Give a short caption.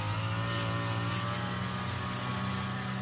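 A steady low motor hum, with a few brief faint clicks.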